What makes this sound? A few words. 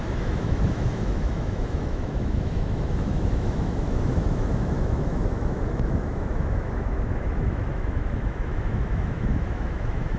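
ocean waves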